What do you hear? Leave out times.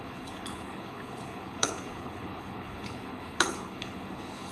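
A metal spoon scraping and clinking against a white ceramic bowl as it scoops up food. A few separate clinks.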